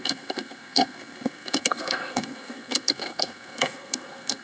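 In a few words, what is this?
wrench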